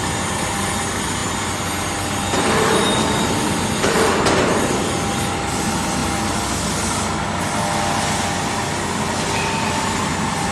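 CNC straight knife grinder running, its electric grinding-head motor giving a steady machine hum with a faint steady tone. It swells louder and rougher twice, about two seconds in and again about four seconds in.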